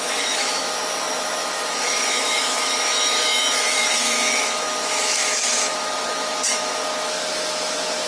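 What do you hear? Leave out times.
A few knocks from plywood sheets being handled.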